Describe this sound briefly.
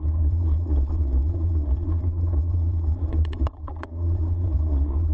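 A mountain bike rattling and clattering over stone paving, gravel and dirt trail, under a heavy, steady wind rumble on the camera's microphone.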